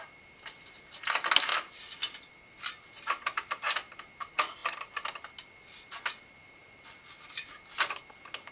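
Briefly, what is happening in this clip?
The metal mounting crossbar and screws of a Silverstone Heligon HE01 CPU cooler clicking and clinking irregularly as they are fitted by hand onto the cooler mount, with a few sharper knocks.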